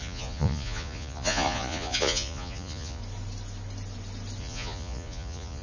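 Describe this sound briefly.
Plastic dishes knocking and clattering against each other and the stainless steel sink as they are rinsed under a running tap, in scattered short bursts over a steady splash of water.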